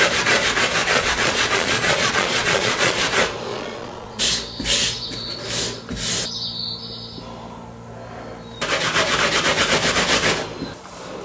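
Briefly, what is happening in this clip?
A wooden stick scrubbed back and forth on an abrasive sanding pad to rub off streaks of two-component glue, in two bouts of quick rubbing strokes.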